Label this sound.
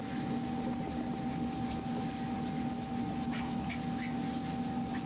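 machine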